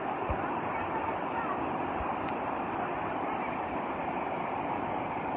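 Muddy floodwater of a swollen river rushing through rapids: a steady, unbroken wash of churning water.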